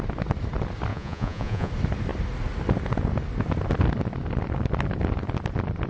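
Wind buffeting the microphone of a camera carried along a street: a steady low rumble with many small knocks and rattles.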